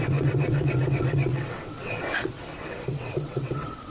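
Schaublin 102 compound slide rubbed back and forth on the freshly blued dovetail of its lower half to take a bearing print: a faint, rapid, even metal-on-metal chatter that stops a little under two seconds in. A light click follows.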